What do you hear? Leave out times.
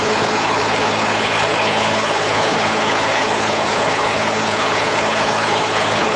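Massey Ferguson 35 tractor engine running steadily under way on the road, heard close from the driver's seat, with a steady hiss over it.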